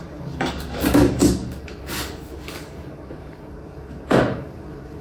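Kitchen handling sounds: containers and utensils set down and moved on the counter, a few light clicks and knocks, with one sharper knock about four seconds in.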